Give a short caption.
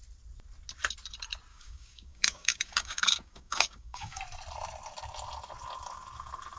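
A few metal clinks from a kettle lid being handled.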